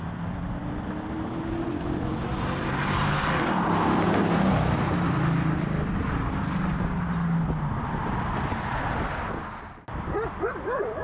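GMC Sierra's 5.3 V8 with a Carven TR muffler driving past, rising in pitch and growing louder to a peak about three and a half to four and a half seconds in, then easing off. Near the end, after a brief drop-out, a dog barks a few times.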